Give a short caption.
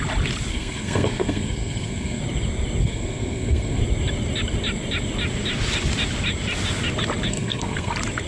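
Night chorus of insects chirping in quick pulses, with a steady high insect drone above them, over a low rumble. A few sharp clicks stand out.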